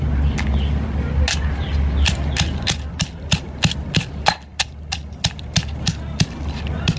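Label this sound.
mortar and pestle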